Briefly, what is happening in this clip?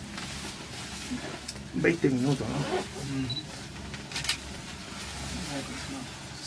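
Indistinct, low chatter of passengers inside a moving cable-car gondola over a steady low hum.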